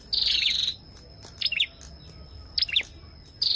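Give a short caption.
Ashy tailorbird calling.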